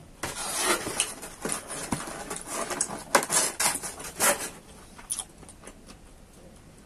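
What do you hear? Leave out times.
Close-miked eating and handling sounds: small scattered clicks and taps as fingers pick food from a styrofoam box and the mouth chews.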